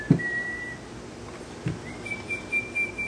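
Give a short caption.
A person whistling a tune in short phrases that step up and down in pitch.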